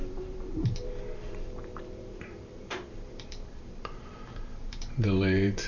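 A few sharp single clicks at a computer, spaced a second or more apart, over a faint hum. Near the end comes a brief voiced murmur from the person at the desk.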